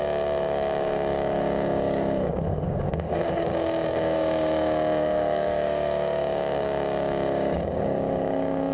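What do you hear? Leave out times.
Cammed 2015 Camaro Z/28's 7.0-litre LS7 V8 exhaust running hard at high revs while driving, heard close to the tailpipes, with a lopey aftermarket-cam note.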